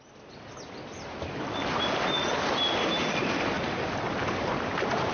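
Outdoor ambience fades in after about a second of silence: a steady hiss with a few faint bird chirps.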